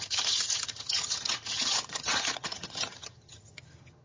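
Foil trading-card pack wrapper crinkling as it is torn open and peeled off the cards. The rustling stops about three seconds in.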